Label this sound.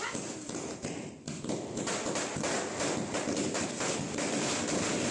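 firecrackers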